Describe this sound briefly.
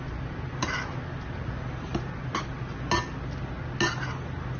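A metal utensil clinking and scraping against a glass mixing bowl while dry gram flour and spices are stirred together.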